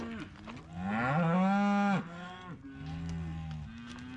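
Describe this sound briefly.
Cattle bawling: many cows and calves mooing over one another in long, overlapping calls. They have just been sorted apart into separate cow and calf pens.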